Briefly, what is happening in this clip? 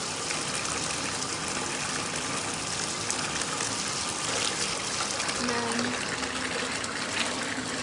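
Bath tap running hard into a filling bathtub, water pouring into bubble-bath foam with a steady rush.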